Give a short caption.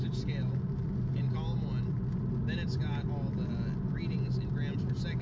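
Steady low drone of engine and road noise inside the cabin of a 2017 Honda Civic EX-T with the 1.5T engine, driving at steady speed, with a man talking over it.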